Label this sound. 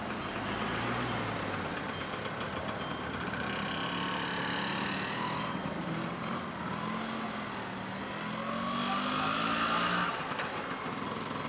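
level crossing bell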